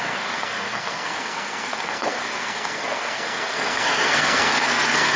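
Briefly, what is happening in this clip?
Heavy construction machine's diesel engine running as it travels along a dusty road.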